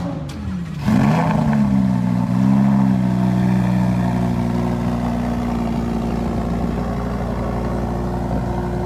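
Lamborghini Huracán's V10 engine revs up sharply about half a second in, its pitch swinging briefly, then settles into a steady idle.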